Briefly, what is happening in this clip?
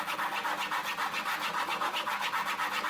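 A coin rubbed rapidly back and forth on a leather strop charged with GOI polishing paste: an even, rasping scrape in fast strokes, polishing the tarnished coin's raised surfaces.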